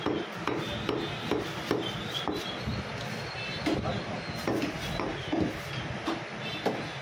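Broad butcher's knife chopping boneless mutton into pieces on a wooden chopping block, with the blade knocking on the wood about two to three times a second.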